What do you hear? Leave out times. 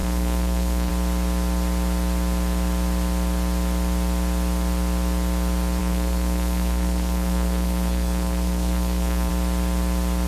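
Steady electrical mains hum with a buzzy edge over a constant hiss, unchanging throughout; no voices or other sounds come through.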